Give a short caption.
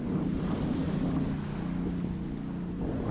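Wind buffeting the microphone over the wash of small surf waves on the beach.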